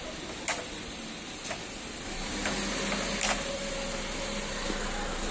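A few sharp taps: a parrot's beak striking a plastic toy crane truck, the clearest about a second in and again midway, with fainter taps between.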